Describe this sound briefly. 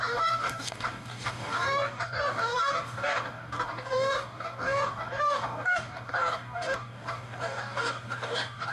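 Canada geese honking in many overlapping calls as they chase and fight each other, the agitated calling of territorial aggression.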